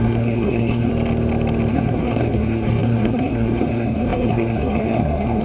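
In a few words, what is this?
ATV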